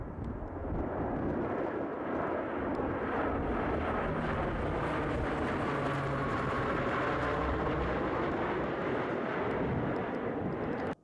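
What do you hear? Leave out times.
Lockheed CP-140 Aurora's four Allison T56 turboprop engines on landing approach, passing low overhead. A steady drone grows louder to its peak as the aircraft goes over.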